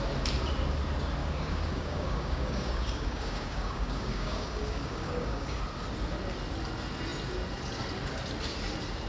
Uilebomen, Den Haag, Nederland - Turfmarkt
Pedestrians, cyclists and a violist at the Turfmarkt; a passageway between the Central Station and the city centre.
Binaural recording